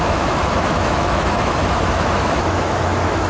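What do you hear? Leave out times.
Steady in-flight drone inside a KC-135 Stratotanker's boom pod.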